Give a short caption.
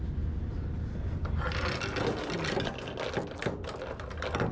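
Steel securement chain clanking and rattling, link on link, as it is pulled and dragged across a flatbed trailer's wooden deck.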